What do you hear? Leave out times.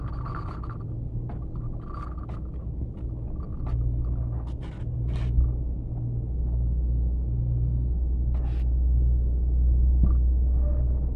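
Clothes iron sliding and scraping over cloth on an ironing board, with fabric rustling as the garment is moved and smoothed, in short irregular strokes.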